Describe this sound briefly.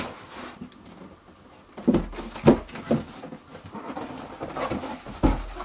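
Cardboard shipping box lifted up off a subwoofer packed in expanded-foam end blocks: cardboard rubbing and scuffing against the foam, with several sharp knocks.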